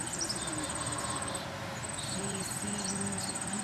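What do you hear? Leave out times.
Garden insects trilling.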